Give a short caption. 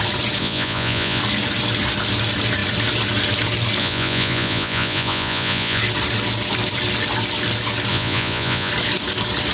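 Water spraying steadily from a handheld shower head onto hair and into a bathtub, an even hiss with a steady low hum underneath.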